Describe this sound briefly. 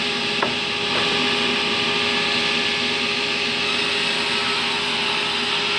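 Sawmill band saw running and cutting through fibrous terap timber: a steady loud whine and rasp of the blade in the wood.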